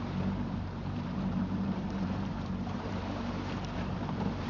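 70 hp outboard motor running steadily as the boat cruises, a constant low drone over the steady rush of wind and water from the moving hull.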